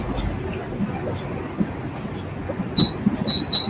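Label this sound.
beeps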